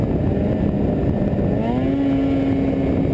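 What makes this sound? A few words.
snowmobile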